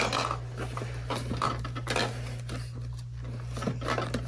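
Handling noise from a large plastic dinosaur toy as its jaw is pried open: scattered small plastic clicks and rustles, a little louder at the start, over a steady low hum.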